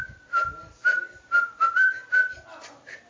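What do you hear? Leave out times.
A person whistling a tune by mouth: a long run of short, hopping notes in a fairly high register.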